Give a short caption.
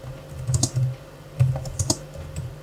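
Typing on a computer keyboard.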